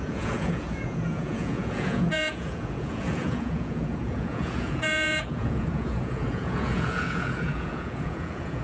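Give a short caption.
Steady engine and road rumble heard from inside a moving vehicle on a highway.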